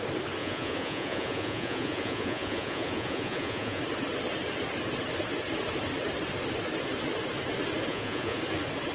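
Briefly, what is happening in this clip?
Steady rush of river water flowing over rocks and a small cascade, an even, unbroken sound.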